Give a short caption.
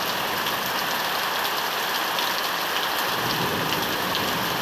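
Rain falling steadily in a thunderstorm, an even rush of rain noise.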